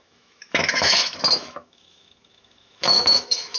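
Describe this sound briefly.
Small glass shot glasses clinking as they are set down on a kitchen counter and knocked against one another, in two quick clusters of clinks with a high ringing.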